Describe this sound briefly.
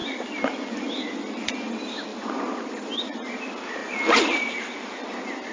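Birds chirping in short scattered calls over a steady outdoor hiss, broken by four sharp clicks or taps.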